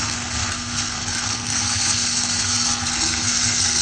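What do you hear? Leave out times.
Battery-powered Magic Tracks toy cars running along their flexible plastic track, the small electric motor whirring steadily with a constant hum.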